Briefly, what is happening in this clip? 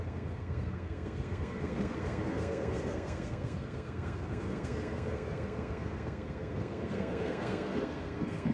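Passenger carriages of a departing diesel-hauled train rolling past on the rails and pulling away.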